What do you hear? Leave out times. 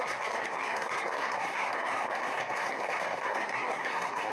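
Audience applauding.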